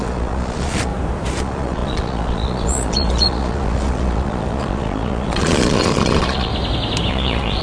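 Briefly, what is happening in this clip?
Stihl HS81R hedge trimmer's two-stroke engine pull-started.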